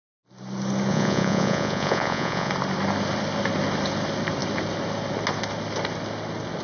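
Steady rush of river water, fading in after about a second of silence, with a low hum underneath that is stronger at first.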